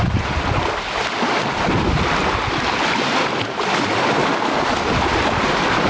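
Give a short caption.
Small sea waves washing up onto a shore of coarse coral rubble and running back, with wind buffeting the microphone in irregular low rumbles.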